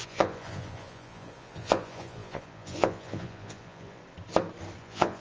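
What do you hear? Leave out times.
Food sizzling in a hot pan while it is stirred, with the knock and scrape of a utensil against the pan.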